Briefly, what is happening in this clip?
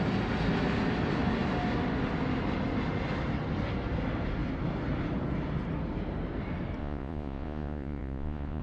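Airbus A350-941's Rolls-Royce Trent XWB turbofan engines climbing out after takeoff: a loud jet roar with a whining tone that slowly drops in pitch as the airliner passes and climbs away.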